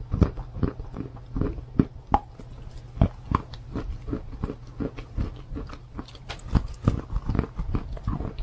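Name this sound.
chalk chewing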